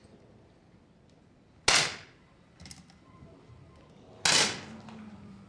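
Two sharp 10 m match air pistol shots, about two and a half seconds apart, each followed by a short echo.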